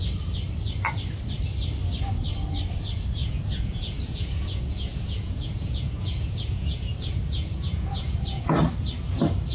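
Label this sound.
animal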